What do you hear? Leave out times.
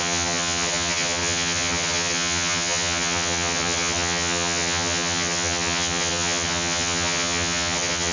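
Electric angle grinder with a cutting disc, cutting into a stone countertop.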